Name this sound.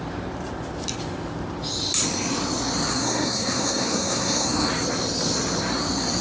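butane torch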